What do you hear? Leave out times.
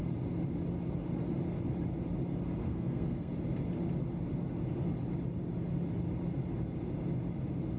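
Cabin noise of a Boeing 737-800 on descent, heard from a window seat: a loud, steady rush of its CFM56-7B engines and the airflow, with a low hum running under it.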